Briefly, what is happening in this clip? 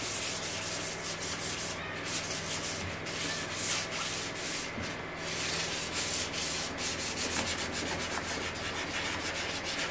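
Wet sanding of a primed steamer-trunk lid by hand with a small piece of sandpaper: quick, continuous back-and-forth rubbing strokes.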